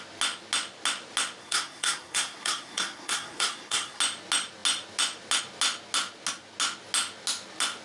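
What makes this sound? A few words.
hammer on anvil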